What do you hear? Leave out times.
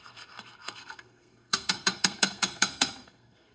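A metal utensil stirring and scraping softly in a saucepan of gravy.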